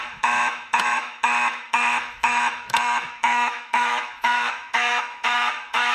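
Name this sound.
fire alarm horn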